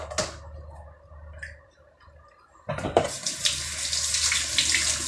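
Two sharp knife taps near the start, then, about three seconds in, a kitchen tap starts running water into the sink with a steady hiss.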